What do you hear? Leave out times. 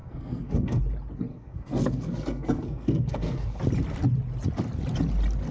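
Wind buffeting the microphone over water rushing and splashing along the hull of an RS300 sailing dinghy under way.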